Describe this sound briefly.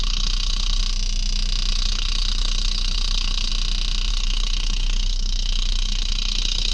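Power-assisted engraving handpiece buzzing steadily as the graver cuts a spiral scroll into a coin.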